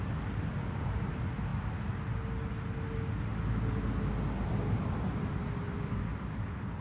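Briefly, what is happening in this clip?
Turboprop airliner engines running at taxi power.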